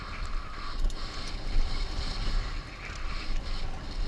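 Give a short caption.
Wind buffeting the microphone of a mountain biker's action camera at speed, with the rumble and rattle of the bike's tyres on a hard-packed dirt trail underneath. The buffeting swells and dips unevenly, with scattered sharp clicks.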